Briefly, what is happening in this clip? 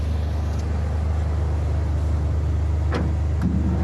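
1986 Maserati 4x4 concept car's engine idling with a steady low drone.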